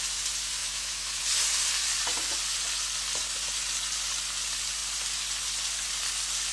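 Crab, vegetables and mushrooms sizzling as they stir-fry in a hot pan: a steady high sizzle that swells briefly about one and a half seconds in, with a few light clicks.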